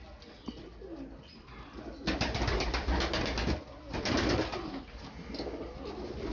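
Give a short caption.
Domestic pigeons cooing in a loft, many low rolling coos overlapping.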